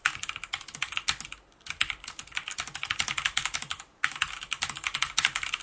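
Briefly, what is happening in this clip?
Deepcool KB500 mechanical keyboard.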